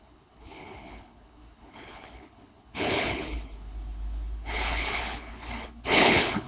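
A person breathing heavily: a couple of faint breaths, then three loud breaths about a second and a half apart. The sound cuts off suddenly near the end.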